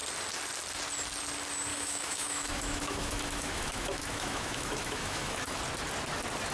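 Steady monsoon rain falling, with many sharp drip ticks through the downpour.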